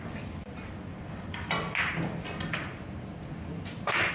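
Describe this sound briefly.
Carom billiard balls clicking against each other several times as they are set in place.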